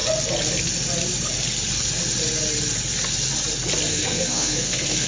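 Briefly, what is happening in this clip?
Sink faucet running steadily, its stream splashing over a wet capuchin monkey and into the sink basin.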